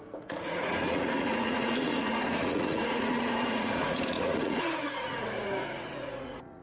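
Electric hand mixer running, its wire beaters churning cold butter cubes into thick pastry cream in a glass bowl. It starts about half a second in, runs steadily, then falls in pitch and stops near the end.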